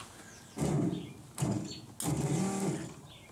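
Electric fuel pump running in several short bursts, each starting with a click as two relay wires are touched together, its whir rising and sagging in pitch with each burst. It is filling the carburetor's float bowls while the float level is set.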